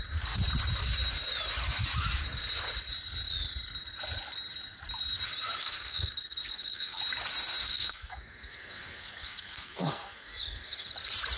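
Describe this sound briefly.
A hooked common carp splashing at the water's surface close to the bank during the fight, with birds chirping throughout.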